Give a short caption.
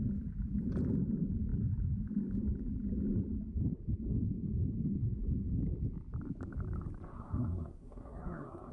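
Underwater sound of a swimmer and the water around a handheld camera: a splash as it goes under.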